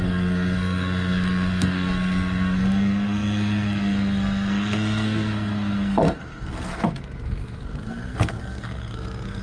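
Power drill running steadily under load for about six seconds, typical of driving a long screw or boring into a timber frame. Its pitch rises slightly midway, then it stops suddenly. A few sharp knocks follow.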